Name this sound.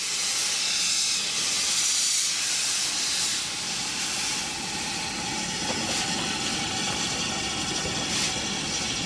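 steam locomotive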